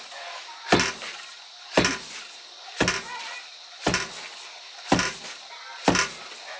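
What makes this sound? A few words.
mortar and pestle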